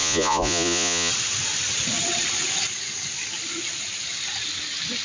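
Steady hissing riverside ambience, the sound of the flowing river, which drops a little about two and a half seconds in. Just under half a second in there are three short, sharp high chirps or clicks close together.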